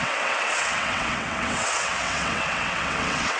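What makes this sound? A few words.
street traffic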